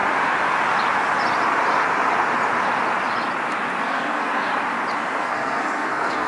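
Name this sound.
jet airliner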